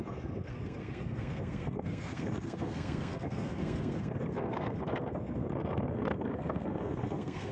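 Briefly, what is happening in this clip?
Steady wind rumbling and buffeting on the microphone.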